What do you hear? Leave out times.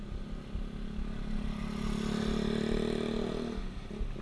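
A motor vehicle passes close by.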